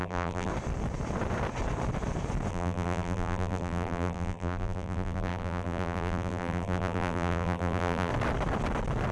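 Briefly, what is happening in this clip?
Steady, loud wind buffeting the microphone, mixed with the running noise of a passenger train's coaches moving at speed.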